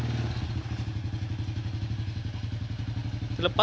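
Honda Supra Fit's small single-cylinder four-stroke motorcycle engine running at low revs, its note dropping and turning more uneven about half a second in.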